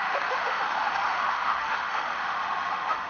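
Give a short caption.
Short shouted calls from a man's voice.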